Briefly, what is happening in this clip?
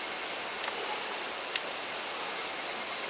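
Steady high-pitched chorus of insects, with a few faint scattered clicks.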